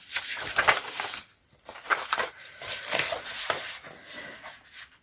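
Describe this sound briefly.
Paper being handled and slid into place on a paper trimmer.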